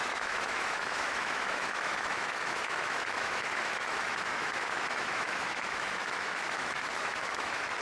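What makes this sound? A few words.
audience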